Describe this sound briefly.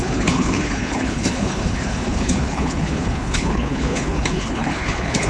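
Outdoor city-park ambience: a steady hum of nearby traffic with indistinct voices of passers-by and occasional bird chirps.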